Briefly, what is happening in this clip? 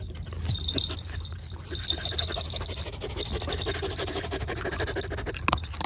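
Dogs panting close to the microphone, with a few sharp clicks.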